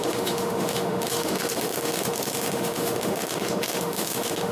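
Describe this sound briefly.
Clear plastic toy bag crinkling and crackling in irregular bursts as it is handled and opened and a heart-shaped tin is taken out, over a steady background hum.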